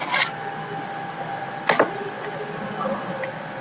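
Computer mouse clicking: a sharp double click about two seconds in and a softer cluster of clicks just after the start, over a faint steady hum.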